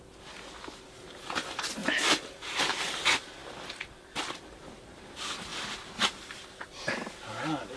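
Low, indistinct voices and a few short rustling or knocking noises, such as clothing or gear being handled.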